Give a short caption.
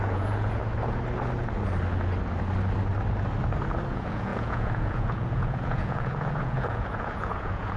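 Steady rushing of wind on the microphone and tyre noise from a bicycle being ridden.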